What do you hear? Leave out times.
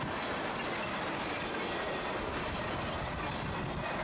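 Freight train cars rolling past close by at speed: a loud, steady rumble and rush of steel wheels on rail, with occasional wheel clacks.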